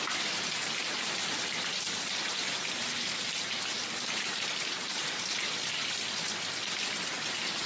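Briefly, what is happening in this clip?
Heavy rain falling steadily: a dense, even hiss peppered with many sharp little drop ticks.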